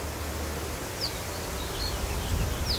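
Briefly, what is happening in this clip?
Male reed bunting singing: two short songs of a few high, quick downslurred notes, each ending in a buzzy note. Heavy wind rumble on the microphone underneath is the loudest sound.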